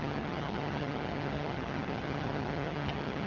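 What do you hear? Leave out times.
Steady rush of water spilling over a concrete dam spillway and churning in the river below.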